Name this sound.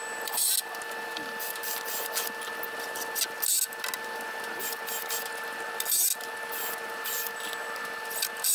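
wood handling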